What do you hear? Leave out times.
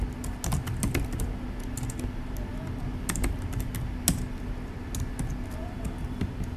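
Typing on a computer keyboard: irregular keystrokes, some in quick runs.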